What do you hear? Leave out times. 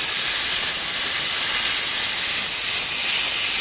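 Plasma torch of a portable CNC plasma cutting machine cutting steel plate: a steady, loud hiss of the plasma arc and its gas jet, high-pitched and unbroken.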